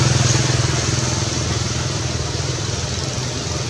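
A motor engine running with a low, steady hum that fades from about half a second in, as if moving away.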